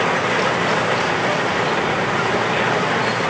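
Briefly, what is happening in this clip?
Rio Grande Southern Goose No. 1 rail motorcar rolling slowly along the track under its own power: a steady, even running noise with no distinct knocks or blasts.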